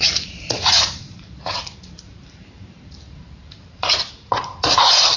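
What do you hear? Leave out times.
A spoon scraping and squelching through a thick mashed-potato and chickpea-flour batter in a bowl, in quick repeated mixing strokes.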